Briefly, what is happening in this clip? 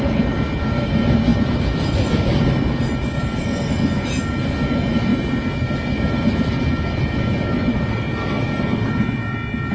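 Long freight train of container wagons rolling over a level crossing: a steady heavy rumble and clatter of steel wheels on the rails. Over it.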